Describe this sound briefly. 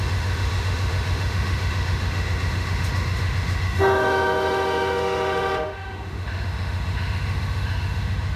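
Canadian Pacific freight train rolling past, its cars rumbling steadily on the rails, while the locomotive's multi-note air horn sounds from up the line: two long blasts, two short ones.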